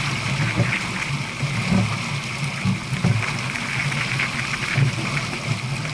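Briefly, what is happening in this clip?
Water rushing and splashing along the hull of a J/24 keelboat sailing downwind at about 7 knots: a steady wash with irregular louder splashes.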